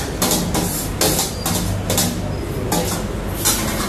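Food being mixed by hand in a steel plate: irregular short scraping and rustling strokes, roughly one every half second to second, over a steady low hum.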